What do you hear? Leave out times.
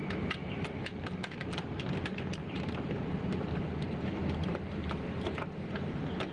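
Steady loud rumbling background noise, with frequent small metallic clicks and taps from a folding hex key set working the body-panel bolts of a motorcycle.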